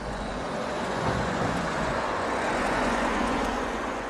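A road vehicle driving past on the street, its noise swelling to a peak about three seconds in and then fading.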